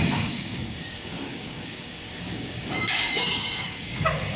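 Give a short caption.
Small hydraulic interlocking soil-brick press running through its pressing cycle: a steady pump hum with bursts of hissing and several clunks of the press and mould.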